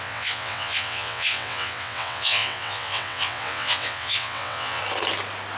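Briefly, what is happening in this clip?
Close-miked eating by hand: irregular wet lip smacks and chewing clicks as rice and Cajun-sauced seafood are eaten.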